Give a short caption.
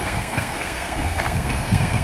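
A swimmer's butterfly strokes splashing through pool water, under a steady rumble of wind on the microphone.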